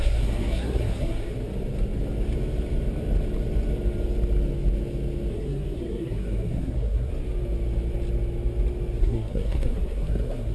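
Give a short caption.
Vehicle engine running at low speed, heard from inside the cab, with a heavy low rumble as it drives over a rough dirt track. The engine note steps up and down in pitch several times, and a few short bursts of hiss come and go.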